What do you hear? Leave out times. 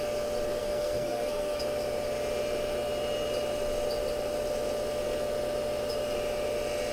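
Cincinnati tool and cutter grinder running with a steady whine while grinding an endmill.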